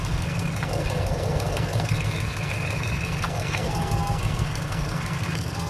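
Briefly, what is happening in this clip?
RC excavator working: high-pitched electric motor whines start and stop several times as the boom, arm and bucket move, over a steady low, engine-like chugging drone.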